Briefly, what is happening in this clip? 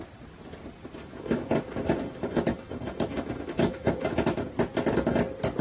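Hand screwdriver being twisted at a stuck screw.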